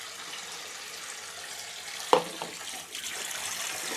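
Kitchen tap running steadily into a stainless-steel sink, with one short knock about two seconds in.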